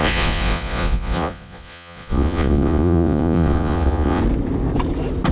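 Car engine idling, heard from inside the cabin as a steady low hum that starts about two seconds in, with a few sharp clicks near the end. Before it comes a stretch of scattered knocks and rustling.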